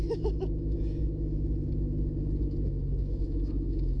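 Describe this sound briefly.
Jeep's engine and drivetrain running steadily under way, heard from inside the cabin as a low rumble.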